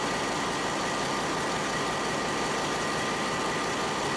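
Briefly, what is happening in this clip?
Ship's engine room dominated by a GE 7FDM12 V12 marine diesel main engine running steadily and loud, with steady high whines over its deep pulsing din.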